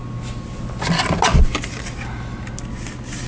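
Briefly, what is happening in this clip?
A trading card is handled and slid into a clear plastic holder: soft plastic rustling and a few light clicks.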